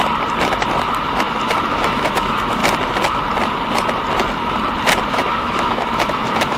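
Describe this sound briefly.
A runner's footsteps striking the path in a quick rhythm, over a steady rushing noise of movement.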